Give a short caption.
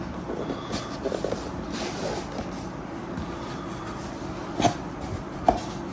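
Cardboard dash cam box being handled and opened, with a few sharp knocks and taps as the boxes are set down and slid apart. Later comes a stretch of crinkling as a thin plastic bag is pulled off the camera.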